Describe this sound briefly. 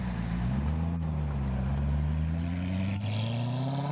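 Chevrolet Corvette V8 accelerating hard, its pitch climbing steeply, dropping at each gear change and climbing again, over and over. Loud throughout.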